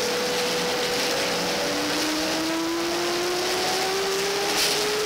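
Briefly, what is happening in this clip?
Brown Boveri-equipped GM New Look trolleybus heard from inside while under way.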